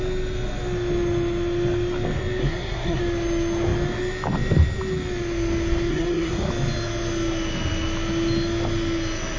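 Electric fishing reel's motor whining steadily as it winds in a hooked fish, with a few light knocks along the way.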